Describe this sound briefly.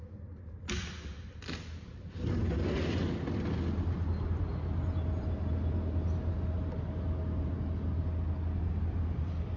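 A balcony sliding door clicks and rolls open.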